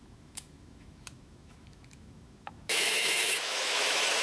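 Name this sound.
angle grinder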